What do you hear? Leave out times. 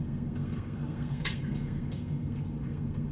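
Close-miked wet chewing and mouth sounds of someone eating jjimdak (Korean braised chicken), with a few short sharp clicks scattered through, over a steady low hum.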